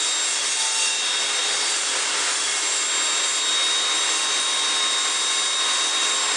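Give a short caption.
Evolution Rage 5-S table saw with its 10-inch blade running and cutting a sheet fed through on the sliding carriage, a steady cutting noise over a high motor whine.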